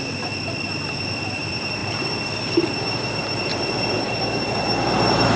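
Outdoor ambience: a steady high insect drone, with a faint knock about two and a half seconds in and a low rumble swelling in the last second or so.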